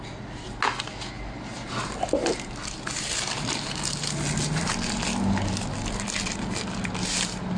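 Thin plastic protective bag crinkling as a power bank is slid out of it, with a sharp click about a second in.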